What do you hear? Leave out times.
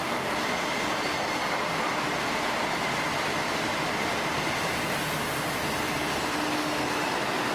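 DF11 diesel locomotive and 25Z passenger coaches running through the station: a loud, steady rolling rumble and rattle of wheels on the track.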